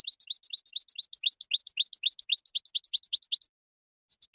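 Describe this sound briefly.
European goldfinch of the large 'Major' type singing.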